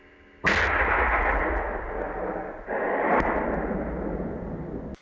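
Two gunshots about two and a half seconds apart, each followed by a long rumbling echo, the sound cutting off suddenly near the end.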